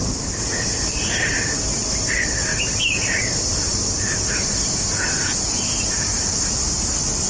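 A steady, high-pitched chorus of insects, faint and unbroken, with a few soft bird chirps scattered through it.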